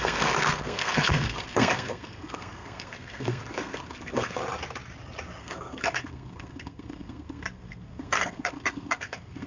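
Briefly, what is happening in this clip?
Footsteps and scuffs on the dirt floor of a rock mine tunnel.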